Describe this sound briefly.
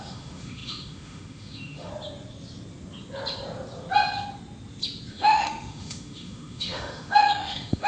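Short, pitched animal calls repeated irregularly, well over a dozen times, over a faint steady background noise.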